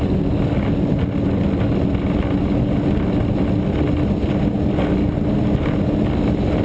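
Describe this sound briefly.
36 ft Cigarette Gladiator powerboat running steadily under power: a constant engine drone with two steady low tones, mixed with wind on the bow-mounted microphone.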